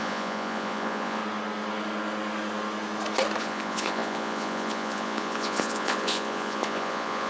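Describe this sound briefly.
Tennis ball struck by racket during a baseline rally: a handful of sharp pops, four of them loud and spread through, with fainter hits and bounces between, over a steady low hum.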